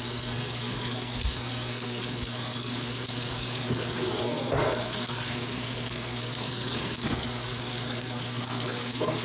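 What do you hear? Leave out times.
Bacon and diced onions frying in bacon grease in a cast-iron skillet, a steady sizzle over a steady low hum.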